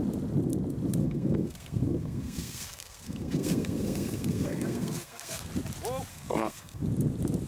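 Footsteps and rustling through tall dry grass and weeds, with heavy low rumble from handling or wind on the microphone, pausing briefly a few times. Near the end come a couple of short pitched calls.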